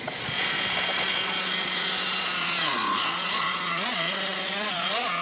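Nitro RC car's small two-stroke glow engine running steadily at a high pitch. From about halfway its pitch wavers up and down repeatedly as the throttle is blipped.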